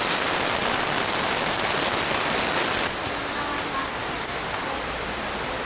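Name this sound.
grill sizzle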